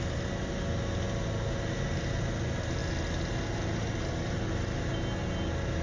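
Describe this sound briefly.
Caterpillar AP655F asphalt paver's diesel engine running steadily while the machine paves.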